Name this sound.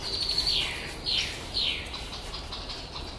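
songbird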